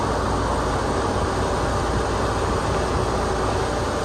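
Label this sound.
vehicle noise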